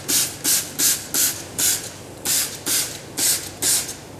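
Trigger spray bottle squirting iron remover onto a brake disc: about ten short, hissing squirts, roughly two a second, with a brief pause midway.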